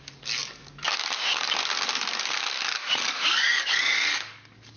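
Cordless impact wrench hammering rapidly for about two seconds while backing out the exhaust manifold bolts on an LQ-series 6.0 V8 cylinder head. A sharp knock follows, then about a second of rising, whining spin before it stops.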